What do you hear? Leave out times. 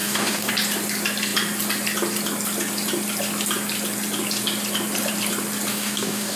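Boxer dog lapping from the running stream of a stainless-steel drinking fountain: quick, irregular wet laps over the steady splash of water into the basin, with a steady low hum underneath.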